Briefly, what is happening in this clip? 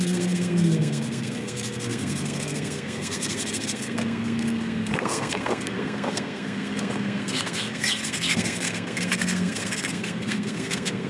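A rag rubbing and wiping over the engine housing of a Briggs and Stratton edger, with spray-bottle squirts of cleaner, in irregular stretches of scrubbing hiss.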